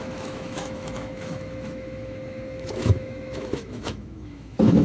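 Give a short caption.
Cardboard boxes and packaging handled by hand.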